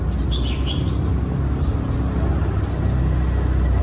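Street ambience: a steady low engine hum from traffic that grows louder near the end, with a few short high bird chirps about half a second in.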